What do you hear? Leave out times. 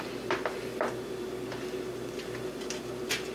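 Light, scattered clicks and taps of a plastic serving spoon scooping shrimp and vegetables from a mixing bowl and setting them onto foil, about a dozen over the stretch, over a steady low hum.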